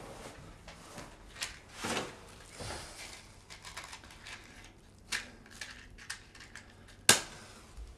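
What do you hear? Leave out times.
Small handling clicks and scrapes from a matchbox.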